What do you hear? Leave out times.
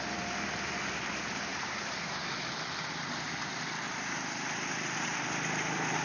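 Three 3/4-inch gunmetal geyser jet fountain nozzles running, their foaming water columns falling back into the pool with a steady rushing splash.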